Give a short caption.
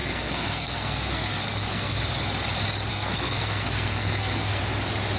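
Crickets and other insects trilling steadily in an outdoor chorus.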